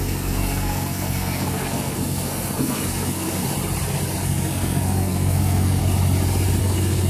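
Oasis Monsoon touchless car wash running: a steady low motor hum from its pump under a constant hiss of water spray, growing a little louder about five seconds in.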